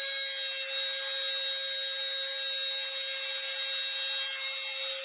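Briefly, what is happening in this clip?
Trim router mounted in a router table, running with a round-over bit and cutting the corners off a square hardwood strip as it is fed past the bit.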